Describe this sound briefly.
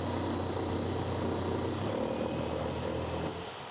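Bosch GST 8000 jigsaw fitted with a larger blade, set to mode 1, cutting a block of wood.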